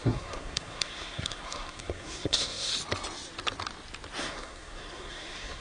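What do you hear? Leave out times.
Shell of a hard-boiled egg being cracked and peeled by hand: scattered small crackling clicks and rustles of shell breaking away.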